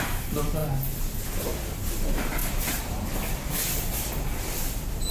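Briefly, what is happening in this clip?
Handling noises as a patient is shifted on a padded treatment table.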